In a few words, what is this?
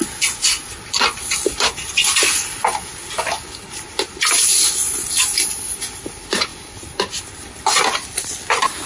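cookware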